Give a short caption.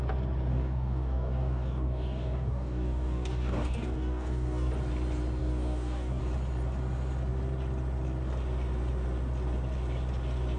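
Kubota KX057-4 excavator's diesel engine running steadily while the hydraulics work the grading bucket, heard close from a camera mounted on the machine.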